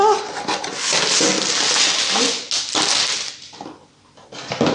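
Cardboard box and plastic wrapping rustling and crinkling as a rolled canvas in a plastic sleeve is taken out of its kit box and set down, with a short pitched whine right at the start.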